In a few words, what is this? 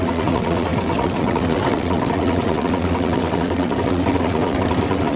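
car engine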